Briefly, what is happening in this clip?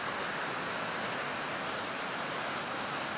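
Muddy floodwater from a flash flood plunging over a cliff into a canyon: a loud, steady rush of falling water.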